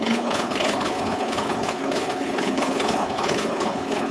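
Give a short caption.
HPI Baja 5B's 23cc two-stroke engine, fitted with its original muffler, being pull-started: a few short separate pulls of the recoil starter.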